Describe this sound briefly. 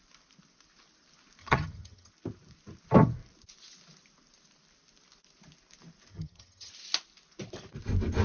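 Hand tools working wooden boards. A few scattered knocks come first.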